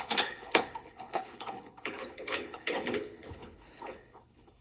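Steel deck-lift chain of an Exmark zero-turn mower clinking and rattling as it is handled and hooked onto the brass deck-leveling bracket: a quick, irregular run of metal clicks that thins out in the last second or so.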